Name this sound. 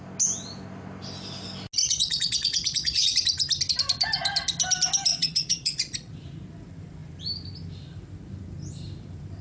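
lovebird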